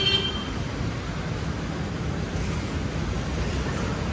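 Steady low rumble of street traffic, with wind on the microphone; a vehicle horn toots briefly at the very start.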